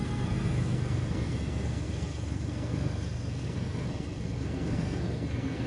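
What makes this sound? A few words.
freight train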